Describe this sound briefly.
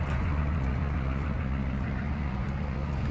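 A 1993 Chevy K2500's 6.5L turbo-diesel V8 idling steadily on waste vegetable oil, through a straight-pipe exhaust.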